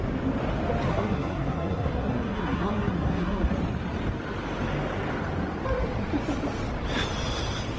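City street traffic: a steady rumble of passing vehicles, with a car driving past close by.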